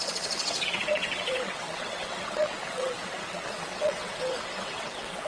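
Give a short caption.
Shallow stream running steadily over small rock cascades.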